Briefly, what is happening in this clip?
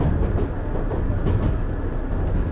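Running noise of a JR 117 series electric train heard from behind the driver's cab: a steady rumble of wheels on rail.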